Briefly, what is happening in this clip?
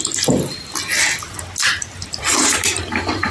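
Close-up chewing with wet mouth smacks and clicks as rice and chicken curry are eaten by hand. Fingers squish the rice and curry on the plate between bites.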